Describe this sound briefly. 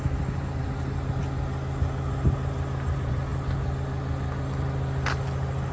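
Komatsu PC600LC-8 excavator's six-cylinder diesel engine idling steadily, with two sharp clicks.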